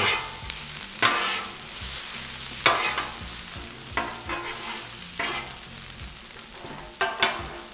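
Fried rice and vegetables sizzling on a hot Blackstone flat-top griddle while two metal spatulas scrape, chop and toss them. Sharp scrapes and clanks of steel on the griddle come at irregular intervals over a steady sizzle, several close together near the end.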